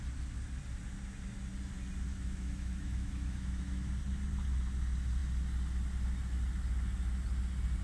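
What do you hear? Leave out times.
Engine of heavy debris-clearing machinery running as a steady low hum.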